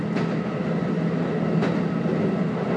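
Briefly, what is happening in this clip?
A KiHa 185 diesel railcar running along the track, seen and heard from just behind the driver's window. Its engine and running gear make a steady drone, broken by irregular sharp clicks of the wheels over rail joints.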